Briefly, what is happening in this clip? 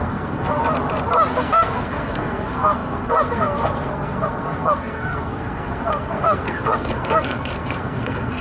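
Geese honking repeatedly, short pitched calls coming in irregular clusters, over a low steady rumble. Underneath, faint crunches of a beaver's teeth gnawing into a branch.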